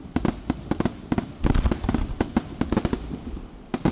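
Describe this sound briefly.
Fireworks display.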